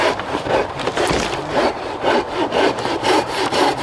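A hand saw with a curved blade cutting through a pine log in steady back-and-forth rasping strokes, about two a second.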